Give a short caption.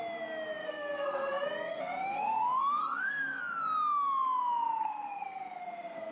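Fire engine siren wailing in a slow, repeating rise and fall.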